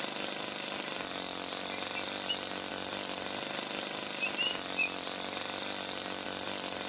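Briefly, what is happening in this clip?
Small electric motor of a homemade miniature chaff cutter running with a steady buzz, driving the cutter as it chops green grass. Birds chirp on and off throughout.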